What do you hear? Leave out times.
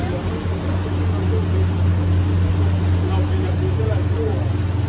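A small boat's engine running steadily with a loud low hum.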